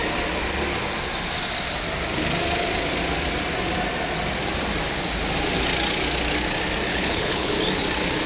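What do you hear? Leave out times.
Go-kart engines running steadily in a large indoor karting hall, with a continuous drone and no breaks.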